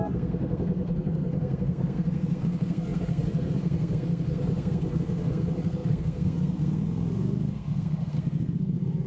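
Kawasaki Ninja 400 motorcycle's parallel-twin engine idling steadily with a quick, even firing beat. The pitch rises briefly about seven and a half seconds in.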